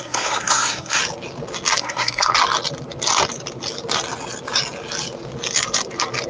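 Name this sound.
foil wrapper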